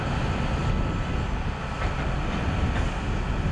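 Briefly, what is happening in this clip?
Heavy diesel dump truck engine running steadily with a deep, even rumble.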